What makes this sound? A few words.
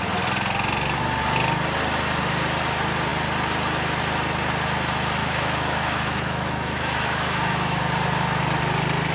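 tractor engine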